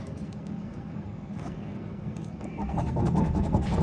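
A coin scratching the coating off a paper lottery scratch-off ticket in faint, short, irregular strokes.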